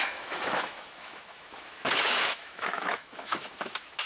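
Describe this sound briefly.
Plastic tubs and pots being handled on a work table.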